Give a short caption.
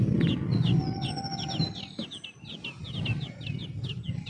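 Nestlings begging for food.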